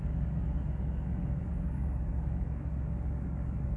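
Steady low rumble of distant vehicle engines, with no distinct events.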